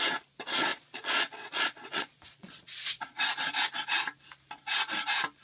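Metal rasp scraping over a hardened Hydrostone (gypsum cement) lifecast sculpture in quick, uneven strokes, about two or three a second, shaping stone that has set too hard for the knife.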